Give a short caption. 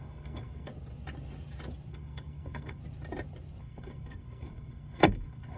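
Irregular clicks and knocks of hand tools and parts against a car door's metal inner panel.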